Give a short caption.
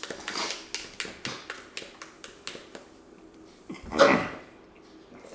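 Frozen Slurpee slush being sucked up through plastic straws: a run of small wet clicks and crackles.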